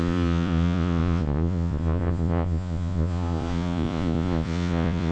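Motorcycle engine running steadily while riding; about a second and a half in the sound changes abruptly to rougher engine noise mixed with wind buffeting the microphone.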